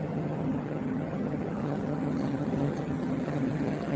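An engine running steadily: a low drone with a constant hum that holds the same pitch throughout.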